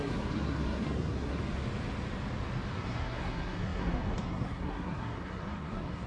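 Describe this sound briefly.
Busy street ambience.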